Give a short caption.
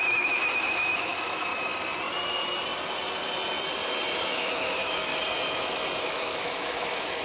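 Electric motor and gear drive of a 1/10-scale HB-R1002 Bronco RC crawler whining under load as it churns through thick, sticky mud, the pitch wavering with the throttle.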